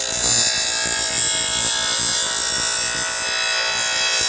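Electric grinder running with its stone against a steel lawnmower blade, a steady hissing grind over the motor's hum as the blade's bevelled edge is sharpened.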